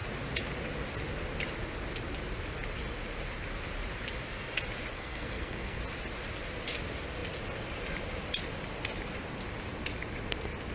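Steady outdoor street ambience, an even hiss, with scattered short sharp clicks about once a second.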